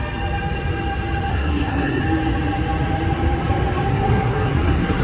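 Beijing Subway Line 15 electric train pulling out of the station and accelerating. The traction motors whine in several tones that slowly climb in pitch over a steady wheel rumble, growing gradually louder.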